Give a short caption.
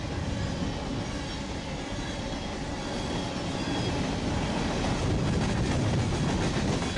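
Long freight train of hopper cars rolling past at close range: a steady rumble and clatter of steel wheels on the rails.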